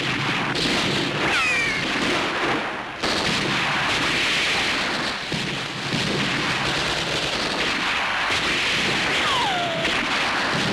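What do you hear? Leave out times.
Film soundtrack of gunfire: a dense, continuous crackle of many shots, with a few brief high falling whistle-like sounds.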